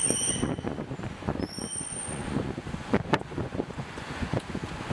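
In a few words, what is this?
street ambience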